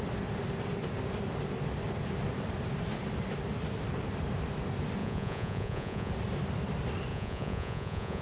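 An R62A subway train pulling into an elevated station and slowing alongside the platform: a steady rumble of wheels on the track with a constant low whine.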